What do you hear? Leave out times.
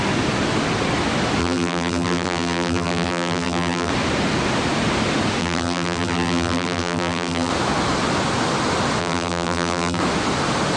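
Steady, loud rushing of a fast-flowing river, an even hiss of water with no breaks.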